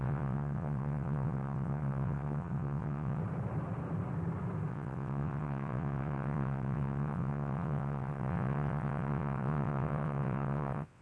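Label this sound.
rocket engine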